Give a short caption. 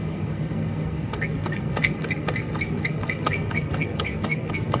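A small bird chirping in quick runs of short, repeated high notes, several bursts with pauses between, over a steady low hum.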